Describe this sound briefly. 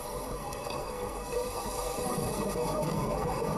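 Scuba divers' exhaled bubbles rushing and gurgling, muffled as heard underwater.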